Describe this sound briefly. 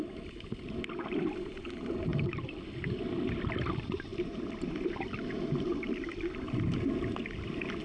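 Muffled underwater noise picked up by a camera held below the surface while snorkeling: water gurgling and sloshing against the camera.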